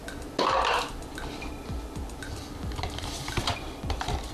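Hands handling cardboard packaging and a charging cable: a loud rustling scrape about half a second in, then scattered light taps and clicks, and a sharp click near the end.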